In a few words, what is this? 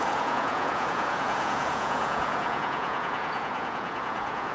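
road traffic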